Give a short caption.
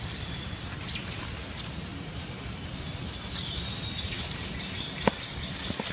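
Birds calling in woodland, several short high chirps, with footsteps brushing through undergrowth and a few sharp twig snaps.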